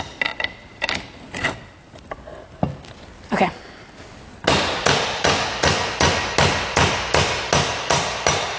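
Steel hammer blows in an even rhythm, about three a second, driving a pivot pin into a Ford 3000 tractor's hydraulic top lid, each strike ringing briefly. Light metallic clinks and taps come first, and the steady hammering starts about halfway through.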